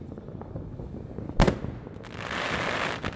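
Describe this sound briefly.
Fireworks and firecrackers going off.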